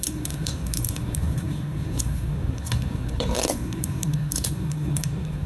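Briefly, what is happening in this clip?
LEGO plastic pieces clicking: flat plates being pried off a brick model and set down on a hard table, in scattered short clicks and taps.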